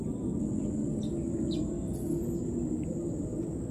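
Outdoor ambience: a steady high insect buzz over a low rumble, with a few short high chirps.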